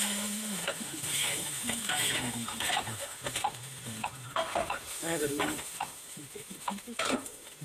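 Chow mein noodles sizzling in oil in a large iron wok while a metal slotted ladle scrapes and clinks against the wok and a steel bowl. The clinks come irregularly throughout, the loudest a little before the end.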